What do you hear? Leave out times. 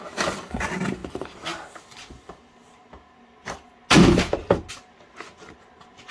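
Crumpled brown packing paper rustling and a cardboard shipping carton being handled, in several bursts.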